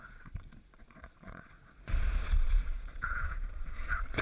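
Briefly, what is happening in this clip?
Wind buffeting a helmet-mounted action camera's microphone while skiing at speed: a heavy, low rushing rumble.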